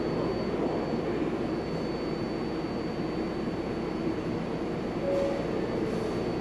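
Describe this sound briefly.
Kawasaki R142A subway train pulling out of the station.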